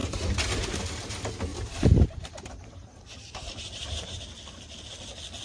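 Pigeons shuffling in a wooden kit box as it is handled, with rustling and light clicks on the wire floor and a loud low thump about one and a half seconds in. After that a steady high hiss carries on.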